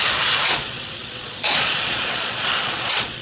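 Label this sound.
spray foam gun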